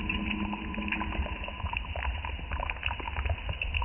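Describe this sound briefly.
Dried-bean stew faintly bubbling in a clay pot over a wood campfire, with many small pops and crackles.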